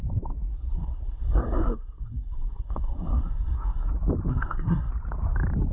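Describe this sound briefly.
Muffled low rumble of water sloshing and gurgling around a camera held underwater.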